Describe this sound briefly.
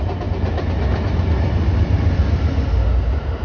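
Amtrak passenger train led by a GE Genesis P42DC diesel locomotive approaching and passing.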